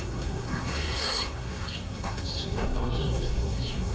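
Goat bleating: a short, wavering call about a second in, then a louder, rougher sound around three seconds in.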